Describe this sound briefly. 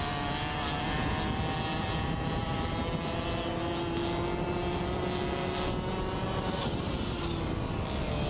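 Racing moped's small engine heard onboard, revving hard with its pitch climbing and dropping back again and again as the rider accelerates out of corners and backs off, over a steady rush of wind and road noise.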